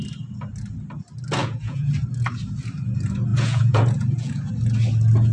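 A few metallic clinks and scrapes of hand tools on car parts, over a steady low mechanical hum that swells twice in the second half.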